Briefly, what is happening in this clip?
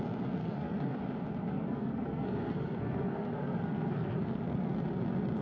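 Jet roar from a U.S. Air Force Thunderbirds F-16 flying away overhead.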